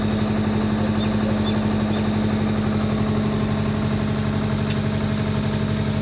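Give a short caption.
Diesel excavator engines running.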